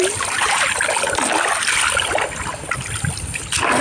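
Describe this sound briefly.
River water splashing and sloshing around a person wading with a hand net, uneven throughout.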